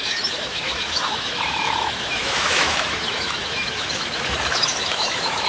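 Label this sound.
animal call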